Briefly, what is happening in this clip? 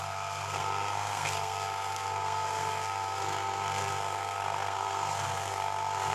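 UM328 brush cutter's small engine running at high speed while its 2.4 mm nylon line cuts grass. The engine note wavers steadily, with its pitch sagging briefly a few times as the line takes load.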